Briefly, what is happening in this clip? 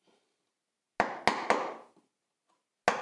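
Wooden mallet striking a bench chisel in about six short bursts of a few sharp blows each, with pauses between. The chisel is chopping across the grain of a pine board to clear the waste between dovetail pins.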